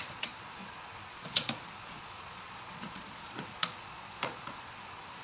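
A steel tape measure and pencil being handled against a wooden cabinet front, making about half a dozen light clicks and taps spread out over a steady background hiss.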